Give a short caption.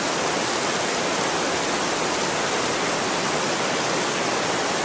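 Steady rain, a dense even hiss.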